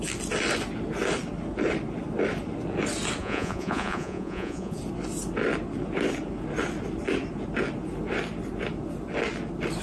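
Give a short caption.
Close-up crunching and chewing of chunks of white dirt (kaolin clay), with a pink plastic spoon scraping through the powder in the tray.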